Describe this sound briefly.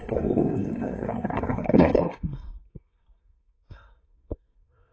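Water sound picked up by a diver's camera underwater: muffled rumbling and gurgling with many irregular sharp clicks and crackles.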